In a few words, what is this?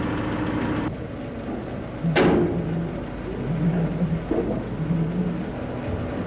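car engine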